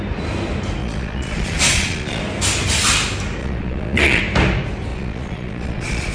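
Off-screen household handling noises: a few short rustles, then a sharp thump about four seconds in with a smaller knock just after it.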